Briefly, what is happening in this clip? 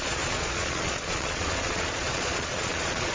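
Heavy typhoon rain pouring down onto a road, a steady loud hiss.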